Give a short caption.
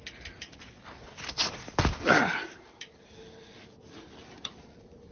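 Ratcheting wrench clicking on the oil drain plug of a mini excavator's 13 hp Briggs & Stratton engine.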